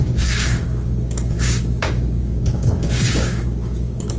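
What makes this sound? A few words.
rustling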